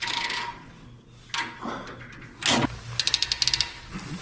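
Hand PEX crimp tool clamping rings onto PEX water pipe fittings: a few separate clicks and clacks, then a quick run of about a dozen clicks near the end.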